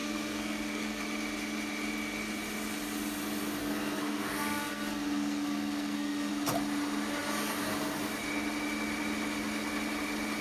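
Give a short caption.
Transformer oil filtration plant running.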